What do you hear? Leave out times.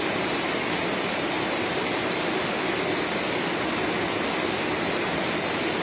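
Steady heavy rain: a continuous, even hiss that neither rises nor falls.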